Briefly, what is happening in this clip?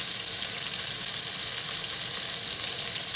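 Chunks of meat searing in a hot pan, a steady sizzle as they are browned to take on colour.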